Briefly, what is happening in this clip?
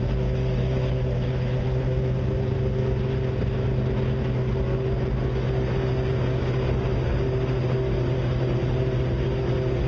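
Ferrari 458 Italia GT2 race car's V8 engine running at a steady warm-up idle, an even drone that holds one pitch without revving.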